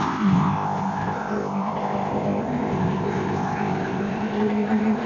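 Several Supernational-class (over 2150 cc) rallycross cars racing as a pack, their engines revving hard with several engine notes rising and falling over one another.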